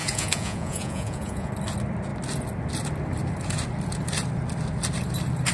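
A Doberman pushing and jumping through dry brush: crisp rustling and crackling of twigs and leaves with light metallic jingling, over a steady low hum that grows louder in the second half.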